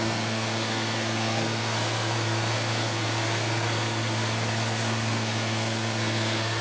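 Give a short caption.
Steady cabin drone of a light twin-engine piston aircraft in flight.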